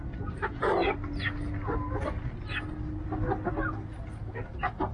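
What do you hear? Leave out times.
Several Rhode Island Red hens clucking in short, scattered calls.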